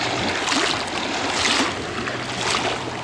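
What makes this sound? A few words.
waves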